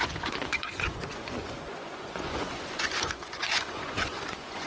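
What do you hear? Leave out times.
Dry sticks and kindling clattering and snapping as they are stacked into a fire pile.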